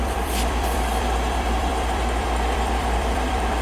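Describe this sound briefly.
Steady low hum with a soft hiss: room tone, with no distinct events.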